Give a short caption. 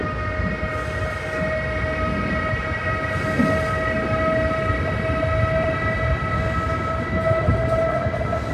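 Freight train of loaded double-deck car-carrier wagons, hauled by a Siemens Vectron electric locomotive, rolling past with a steady high whine over a rumble of wheels on rail.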